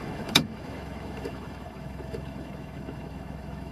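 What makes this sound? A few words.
boat motor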